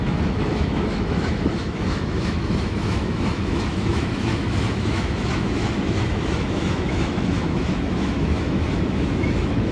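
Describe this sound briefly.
Freight train cars rolling past at steady speed: a continuous loud rumble of steel wheels on rail.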